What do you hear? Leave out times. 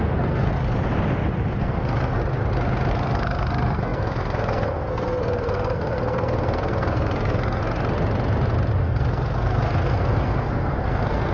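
Go-kart engine running under throttle, heard from the driver's seat as the kart laps the track. The sound is loud and continuous, and its pitch shifts a little with the throttle through the corners.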